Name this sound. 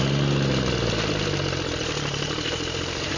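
tractor engine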